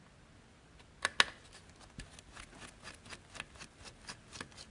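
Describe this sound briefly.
Small screwdriver turning out the heatsink screws on an Nvidia Quadro NVS 420 graphics card: runs of light, evenly spaced clicks, with a few sharper, louder clicks and taps in between.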